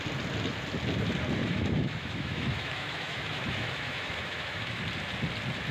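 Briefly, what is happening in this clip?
Heavy monsoon downpour: steady pouring rain.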